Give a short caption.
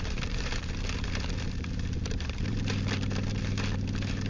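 Yamaha V-Star 1100 Classic's V-twin engine running at road speed.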